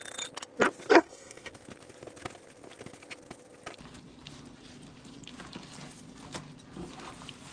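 Olive-oil and herb marinade poured from a stainless-steel bowl onto beef roasts in a metal roasting pan, with two sharp knocks about half a second in. After that, soft wet squishing and patting as gloved hands rub the marinade into the meat.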